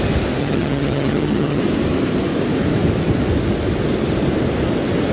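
Rough surf breaking steadily, with wind buffeting the microphone.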